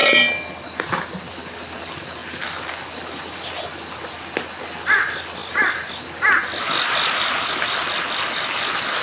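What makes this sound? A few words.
insects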